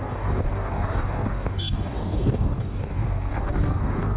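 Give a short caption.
BMW R1200R LC's liquid-cooled boxer twin running under way.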